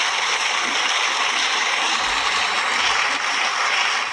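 Studio audience applauding steadily, heard through a television's speaker.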